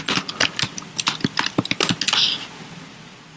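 Typing on a computer keyboard: a quick run of keystrokes for about three seconds, then it stops.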